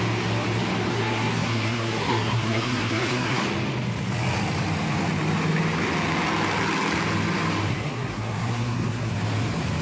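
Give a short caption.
Monster truck's supercharged V8 engine running loud and steady as the truck drives slowly across the dirt, its deep note wavering slightly with the throttle.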